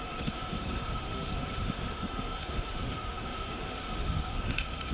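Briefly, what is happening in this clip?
Wind buffeting a helmet or handlebar camera microphone over the rumble of bicycle tyres on a paved path, with a steady faint whine underneath.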